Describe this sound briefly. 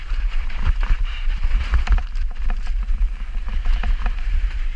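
Mountain bike descending a rough dirt trail at speed: wind buffets the microphone with a constant low rumble, tyres hiss over the ground, and frequent knocks and rattles come from the bike hitting bumps.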